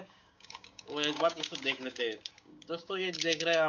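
A man speaking, with light clicks and rustling from a cardboard medicine box and a foil blister strip being handled, heard most plainly in a short pause about half a second in.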